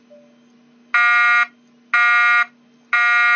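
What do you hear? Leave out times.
Wheelock ET-1010 speaker/strobe sounding a custom fire evacuation tone.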